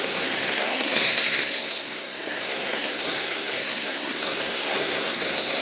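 Heavy water jet from an overhead massage-pool spout pouring into the pool close by, a steady rushing splash.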